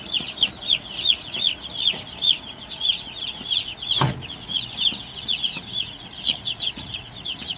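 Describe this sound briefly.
A brooder full of day-old Cornish cross broiler chicks peeping: a dense chorus of short, high, falling peeps.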